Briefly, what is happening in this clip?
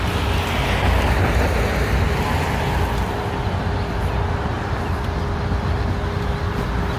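Street traffic passing, with wind buffeting the microphone.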